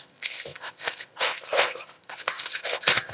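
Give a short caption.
Baseball card pack wrappers being torn open and crinkled, with cards being handled, in quick irregular bursts broken by short pauses.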